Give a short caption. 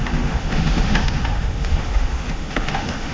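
Mountain bike riding fast down a dirt singletrack: a steady rumble of wind on the microphone and tyres on the trail.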